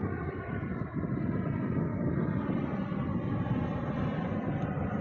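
Twin-engine jet airliner passing low overhead on its landing approach: loud, steady jet engine noise, heaviest in the low end, with a whine of several steady tones above it.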